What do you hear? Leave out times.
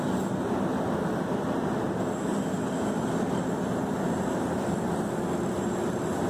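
Large Kaleswaram lift-irrigation pump set running steadily on a dry-run test, an even machine noise with a steady low hum that does not change.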